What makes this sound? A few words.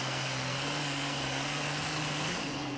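tractor engine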